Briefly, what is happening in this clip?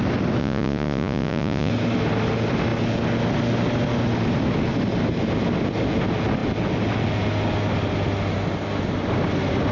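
Honda CB1300SB's inline-four engine running at cruising speed, heard faintly under heavy wind rushing over the microphone while riding. The engine note holds mostly steady.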